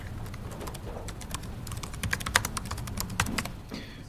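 Typing on a laptop keyboard: a run of irregular key clicks.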